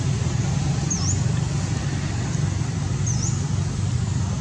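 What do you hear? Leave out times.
Steady low outdoor rumble of background noise.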